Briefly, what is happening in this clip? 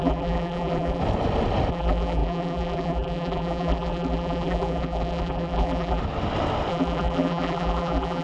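Wind rushing over the microphone and tyres rolling on asphalt as a speed trike coasts fast downhill.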